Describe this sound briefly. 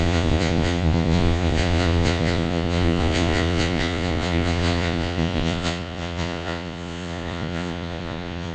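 R142 subway train running through an elevated station without stopping: a loud rumble with rapid clicking of wheels over the rail joints and a thin high whine on top.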